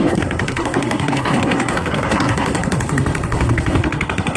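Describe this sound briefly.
Small river boat's engine running steadily, a rapid stream of exhaust pulses.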